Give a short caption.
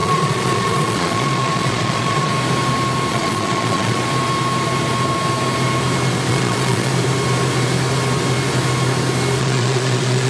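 Steady machine hum with a thin high whine running over it, like a motor or fans running.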